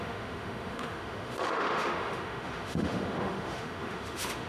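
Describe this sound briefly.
Tennis balls struck with a Volkl tennis racquet on an indoor court.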